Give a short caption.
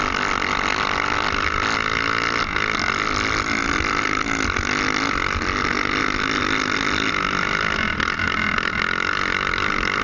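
Go-kart engine heard from onboard the kart, running loud and steady, its pitch rising and falling over and over as the throttle is opened and eased through the corners.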